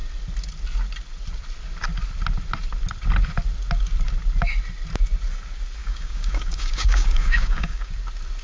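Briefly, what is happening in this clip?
Scattered knocks, taps and scuffs over a low rumble.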